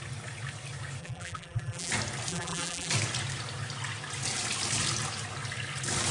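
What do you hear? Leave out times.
Water from a faucet running into a stainless steel sink and splashing off a young chimpanzee sitting under the stream. Louder surges of splashing come and go over a steady low hum.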